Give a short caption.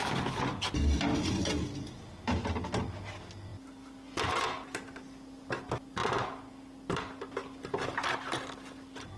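Food packages, cartons and produce being set down into clear plastic fridge storage bins: a string of light taps, knocks and plastic clatters.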